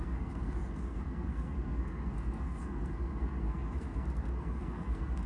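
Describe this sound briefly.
Steady, loud low rumble of Boeing 737-800 cabin noise, with a few faint ticks.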